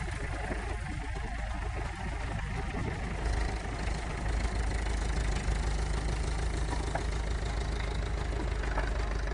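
Vintage tractor engine running steadily, getting a little louder about three and a half seconds in.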